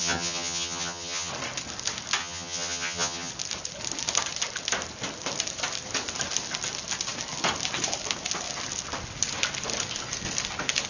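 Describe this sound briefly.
Hail falling steadily on a street, sidewalk and lawn: a dense patter of sharp clicks from hailstones striking, over a hiss of falling ice and rain.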